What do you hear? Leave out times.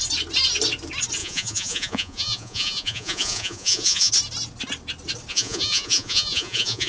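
Caged zebra finches calling: a busy, continuous run of short, nasal chirps in quick bursts, with brief pauses between bursts.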